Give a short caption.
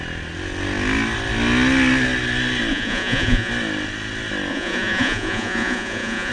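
Husqvarna enduro motorcycle engine revving up and down as it is ridden off-road, pitch rising and falling repeatedly through the gears.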